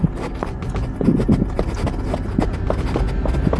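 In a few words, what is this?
footsteps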